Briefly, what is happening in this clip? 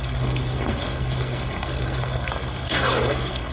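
Chicken and potato stew simmering in a pan while a metal spoon stirs it, with a steady low hum underneath.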